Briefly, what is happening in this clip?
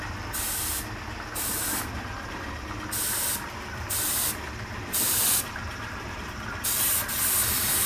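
Gravity-feed paint spray gun hissing as paint is sprayed.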